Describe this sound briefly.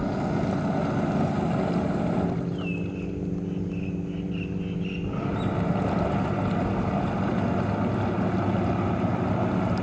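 A sailing yacht's inboard engine running at low speed while the boat manoeuvres, a steady low hum.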